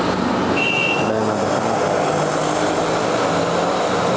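Steady road traffic noise, with a motor vehicle's engine running close by. A short high tone sounds about a second in.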